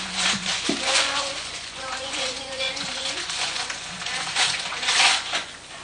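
Indistinct voices in a room, with a burst of rustling about five seconds in.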